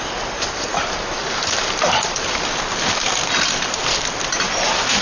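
Footsteps crunching through dry fallen leaves and twigs on the forest floor: irregular crackles that start about one and a half seconds in and grow busier toward the end.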